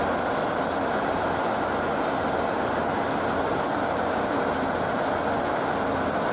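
Steam locomotive D51 498 drawing a train of old-type coaches slowly toward the station: a steady rushing rumble with no distinct beats.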